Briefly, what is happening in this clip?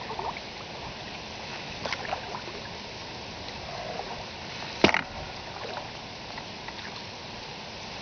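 Open canoe being paddled on a river: paddle splashes and drips and water lapping at the hull over a steady rush. Small irregular knocks and ticks run through it, with one sharp, louder knock late on.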